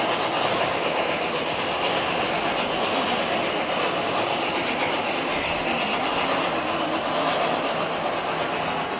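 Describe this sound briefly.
Gantry crane running on its rails while carrying a bundle of concrete railway sleepers: a loud, steady clatter and running noise of wheels and drive.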